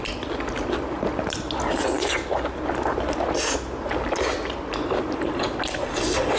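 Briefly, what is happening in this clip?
Close-miked biting and chewing of sticky braised fatty pork: a steady, irregular run of wet mouth clicks and smacks.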